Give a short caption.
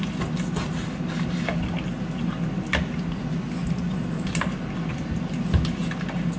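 Raw chicken wings being worked by hand in a plastic bowl and cut on a plastic cutting board: wet squelching and scattered clicks and knocks of the knife on the board, over a steady low hum.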